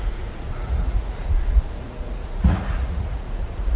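Wind buffeting the camera's microphone outdoors: a steady low rumble with uneven gusts, and a brief louder moment about two and a half seconds in.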